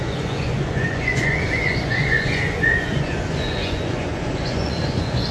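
Recorded birdsong playing from a television's speaker: a run of chirping calls about a second in, with fainter high chirps on and off over a steady low background noise.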